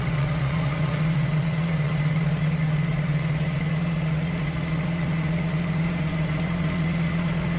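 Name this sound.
truck engine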